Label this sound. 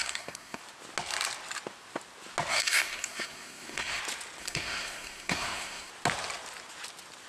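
axe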